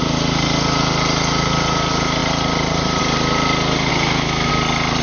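Yazoo mower's engine running steadily with a fast, even pulse.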